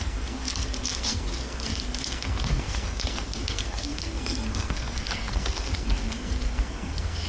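Trading cards in plastic sleeves and top loaders being handled with gloved hands: a run of light plastic clicks and rustles over a steady low hum.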